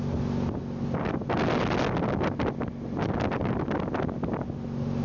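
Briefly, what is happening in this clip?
Tow boat's engine running steadily at speed with a low hum, under loud wind buffeting the microphone in gusts.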